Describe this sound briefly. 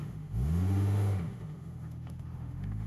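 Lifted Jeep Cherokee XJ's engine revving in short rising-and-falling bursts as it crawls over rock ledges.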